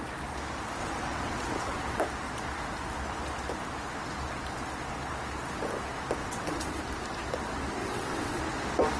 Milano, Italy - into the plastic slide
recorder put into a plastic tube, used as a slide in the amusement park for children. raining outside, recording sounds of rain and of myself when dabbing on the tube with fingers.